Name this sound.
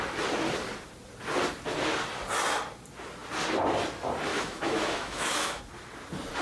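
breathing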